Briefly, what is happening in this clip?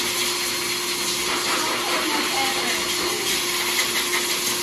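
Dog grooming dryer blowing air through its hose and nozzle onto a dog's coat: a loud, steady rush of air with a faint steady hum and whine in it.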